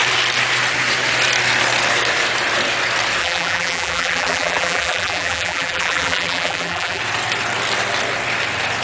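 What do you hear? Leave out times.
Model railroad train running along the track: a steady rolling rattle of small wheels on rail, with a low motor hum and scattered clicks.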